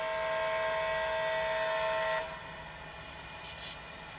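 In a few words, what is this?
model train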